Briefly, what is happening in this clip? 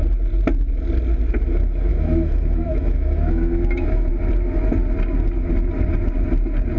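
Engine of a Polaris RZR side-by-side running hard on a dirt trail, its pitch rising and falling repeatedly as the throttle changes, over a steady low rumble.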